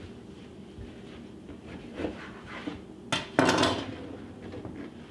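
Kitchen knife cutting an orange into quarters, with soft knocks of the blade on the cutting board and a louder clatter a little past the middle.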